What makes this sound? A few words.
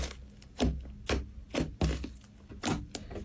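slime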